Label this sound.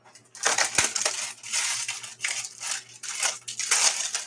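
plastic wrap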